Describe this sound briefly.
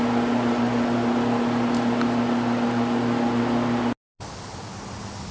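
A machine running with a steady low hum and a rushing hiss.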